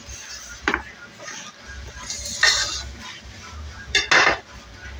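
A kitchen knife and dishes knocking and clattering as green plantains are peeled and sliced: a few separate sharp knocks, a short scrape near the middle, and the loudest double clatter about four seconds in.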